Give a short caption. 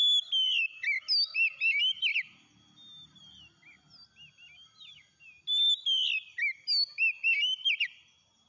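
Oriental magpie-robin singing.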